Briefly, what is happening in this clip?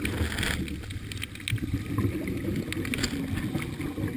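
Scuba regulator exhaust bubbles gurgling underwater, heard through a camera housing as long stretches of low rushing noise.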